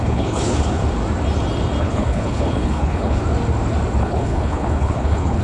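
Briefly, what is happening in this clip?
A diesel locomotive hauling a passenger train approaches.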